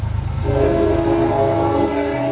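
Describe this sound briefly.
Approaching CSX diesel freight locomotive, a GE ES44AH, sounding its multi-chime air horn in two long blasts, a short one and a final long one: the long-long-short-long signal for a grade crossing. Under the horn.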